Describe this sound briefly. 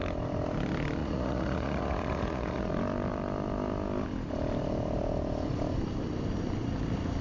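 Dirt bike engine running under throttle at trail speed, its steady note shifting as the rider works the throttle.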